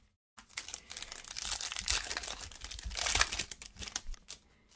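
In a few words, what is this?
card pack wrapper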